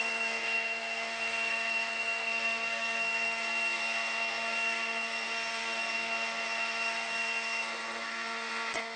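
Electric juicer's motor running steadily with a high whine as limes are pushed down its feed chute. A single sharp knock comes about eight and a half seconds in.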